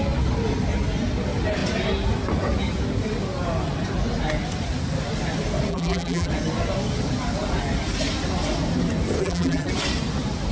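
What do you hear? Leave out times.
Indistinct voices over a steady low rumble, with a few faint clicks.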